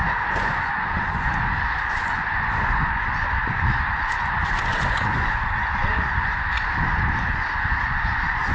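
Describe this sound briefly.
A massive flock of snow geese calling overhead: thousands of overlapping honks merge into one loud, continuous din that slowly builds, over a low rumble.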